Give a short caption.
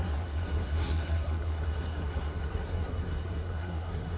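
Diesel locomotives rolling slowly past close by.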